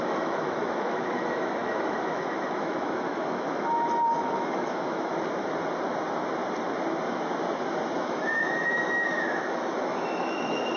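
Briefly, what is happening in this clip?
Newag Impuls electric multiple unit standing at the platform with a steady hum from its running onboard equipment.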